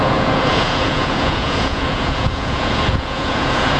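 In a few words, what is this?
naval gun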